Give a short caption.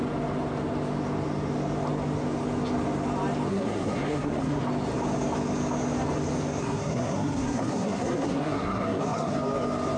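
Steady hum and running rumble inside a moving electric suburban train carriage.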